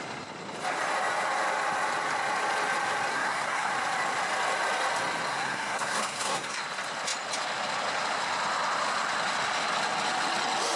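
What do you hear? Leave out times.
Ford L8000 rollback truck running steadily while its bed winch hauls a truck up the tilted deck.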